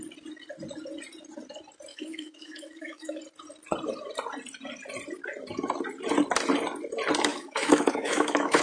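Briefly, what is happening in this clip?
Water gushing into the steel hopper of a 6-inch Gold Rat highbanker and sluicing through it, with gravel and stones rattling against the metal as creek material is fed in by hand.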